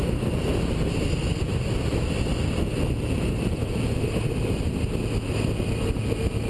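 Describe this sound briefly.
Motorcycle riding at road speed, heard from a fairing-mounted camera: a steady engine drone under heavy wind buffeting on the microphone.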